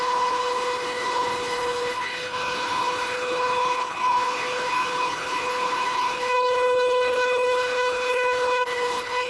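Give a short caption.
Spindle motor of a Lee Hyun multi wood machine whining steadily at a high pitch while its flattening bit takes a 2 mm roughing pass across a wood slab, with cutting noise underneath.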